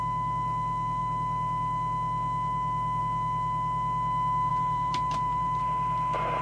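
Steady 1 kHz test tone from the CB receiver's loudspeaker over a low hum, as the receiver demodulates the signal generator's tone-modulated test signal during IF alignment. Background hiss comes up about six seconds in.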